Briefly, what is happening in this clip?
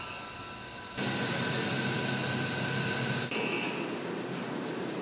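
Aircraft assembly-hall ambience: a steady industrial din of machinery noise.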